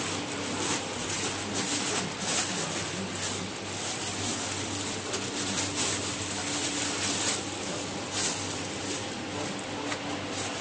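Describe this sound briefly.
Thin plastic carrier bag rustling and crinkling on and off as hands work raw chicken pieces and marinade inside it, with a hand scraping marinade out of a bowl.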